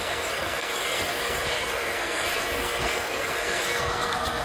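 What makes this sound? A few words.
metal lathe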